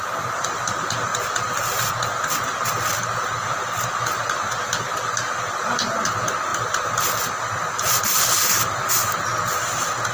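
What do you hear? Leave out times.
Steady low hum and hiss of indoor background noise, with scattered small clicks and light scrapes.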